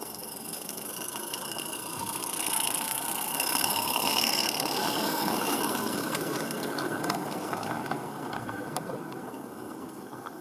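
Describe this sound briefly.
A Regner "Konrad" 0-4-0T live-steam garden-railway locomotive running past on the track.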